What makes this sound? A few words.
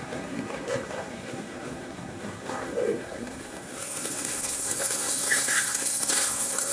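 firework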